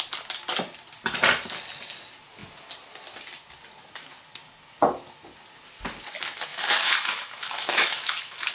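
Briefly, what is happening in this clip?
Plastic and paper food wrapping crinkling and rustling as packages are handled and unwrapped, with a few sharp crackles.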